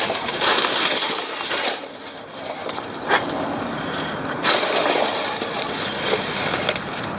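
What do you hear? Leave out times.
Gloved hands rummaging through dumpster trash: plastic sheeting, paper and styrofoam packing rustling and crackling in irregular bursts as scrap wire is pulled out of the pile.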